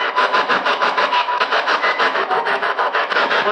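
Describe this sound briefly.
Spirit box (S-Box) radio scanning through stations: loud, rapid, choppy static with clipped fragments of broadcast audio.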